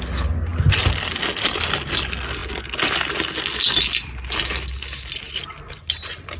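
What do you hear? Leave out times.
Plastic packaging bags crinkling and rustling as they are handled and opened, with small metal hot air gun nozzles clinking against each other in several sharp ticks.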